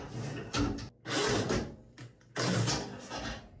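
Drain-cleaning cable being fed through a bathtub's overflow opening into the drain pipe, scraping and rattling in several short bursts.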